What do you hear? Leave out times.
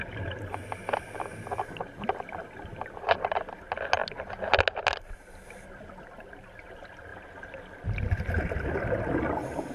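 Scuba breathing heard underwater: long stretches of bubbling from exhaled air, with quieter pauses between breaths and a few sharp clicks.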